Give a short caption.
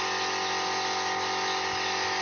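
Steady motor hum of an air compressor under the continuous hiss of an old siphon-feed spray gun spraying car paint.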